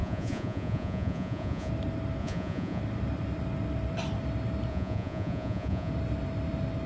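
Boeing 787 Dreamliner cabin noise in the climb to cruising altitude: the steady low rumble of its GEnx engines and the airflow, with a faint steady hum running through it and a few faint clicks.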